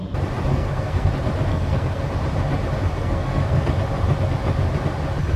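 Running noise inside a moving PKP Intercity passenger train carriage: a steady low rumble under an even rush of wheel and air noise. A faint thin high tone joins about five seconds in.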